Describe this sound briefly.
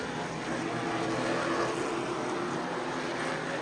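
Super Late Model stock cars' V8 engines running on the track, a steady loud drone whose pitch keeps rising and falling as the cars go by.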